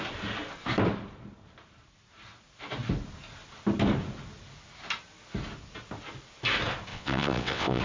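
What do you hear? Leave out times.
2x4 lumber being handled: irregular wooden knocks and thuds as boards are moved and set down, with some scraping, and quieter gaps in between.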